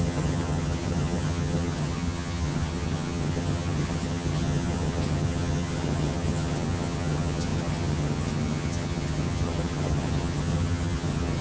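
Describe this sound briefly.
Thunderstorm: steady rain falling.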